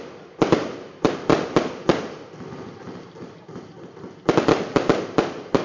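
A fireworks battery firing shot after shot, each a sharp bang. The bangs come in quick clusters, with a lull of about two seconds midway and then a fast run of bangs near the end.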